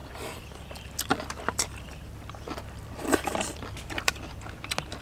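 People chewing and crunching food, including crisp shredded cabbage salad, with scattered short clicks of chopsticks against plates and a busier stretch of chewing about three and a half seconds in.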